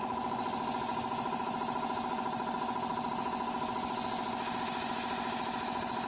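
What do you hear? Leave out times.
A small motor running at a steady speed with a constant hum.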